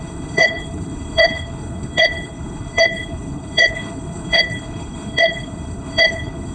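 Anaesthetic patient monitor beeping once per heartbeat: about ten short beeps at a steady pulse of roughly 75 a minute, all at the same pitch.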